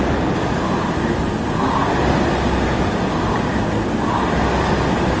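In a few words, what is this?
rowing machine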